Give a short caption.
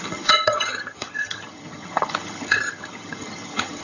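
Metal forks and spoons clinking and scraping on ceramic dinner plates while eating.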